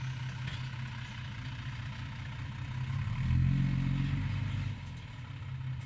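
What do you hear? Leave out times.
Hino dump truck's diesel engine idling and revving up several times as the tipper body is lowered.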